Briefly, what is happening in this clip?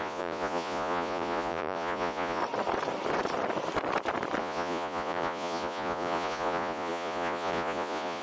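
Steady rushing road noise with rapid rattling from riding a personal electric vehicle along city streets.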